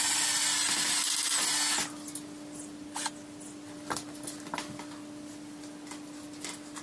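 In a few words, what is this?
power drill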